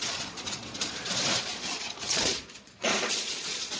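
Aluminium foil crinkling and rustling in bursts as it is peeled off a baking dish with tongs, with a sharp clatter about two seconds in.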